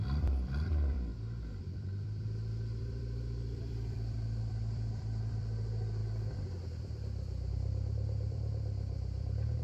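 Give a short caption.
Renault 5 GT Turbo's turbocharged four-cylinder engine heard at the tailpipe.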